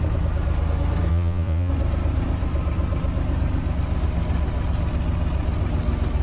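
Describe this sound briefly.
UTB 445 4x4 tractor's diesel engine running steadily as the tractor drives, heard from inside its cab.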